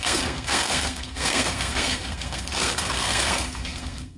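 Plastic packaging bag crinkling and rustling in several irregular bursts as it is handled and opened.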